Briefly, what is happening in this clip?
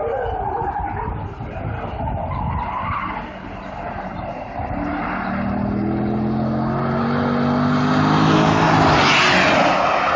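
Corvette ZR1's supercharged V8 lapping a race track.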